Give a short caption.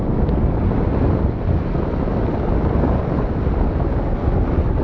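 Wind from a paraglider's flight buffeting an action camera's microphone.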